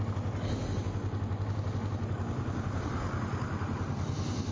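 Kawasaki Ninja 250 parallel-twin engine running at low speed in slow traffic, a steady hum with an even pulse. Wind rushes over the microphone briefly about a second in and again near the end.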